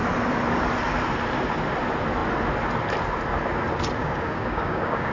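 Loud, steady roar of road traffic by a wide street, with two faint sharp ticks in the second half. It cuts off suddenly near the end.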